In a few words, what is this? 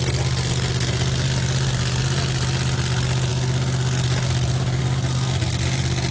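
race car engine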